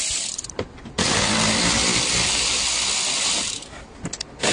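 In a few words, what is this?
power tool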